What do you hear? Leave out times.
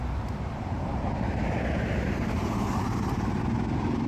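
Steady low rumble of distant road traffic.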